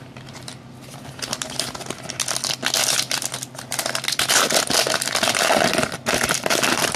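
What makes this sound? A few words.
foil wrapper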